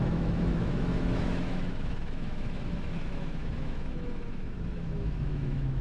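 VW Golf 7 GTI TCR's engine heard from inside the cabin under heavy road and wind noise; over the last few seconds the engine note falls slowly as the car slows.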